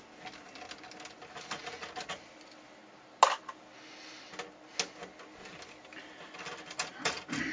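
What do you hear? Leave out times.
Small hand screwdriver backing screws out of a circuit board in a metal chassis: irregular clicks, scrapes and small metallic taps, a few of them sharper and louder, over a faint steady hum.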